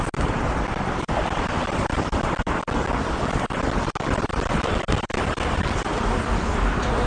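Steady city-street traffic noise, with a low rumble of wind buffeting the microphone.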